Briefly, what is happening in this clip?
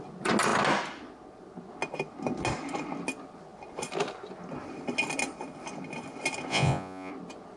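Small metallic clicks and taps as stainless steel bolts and washers are threaded in by hand to fasten the TPI intake runners.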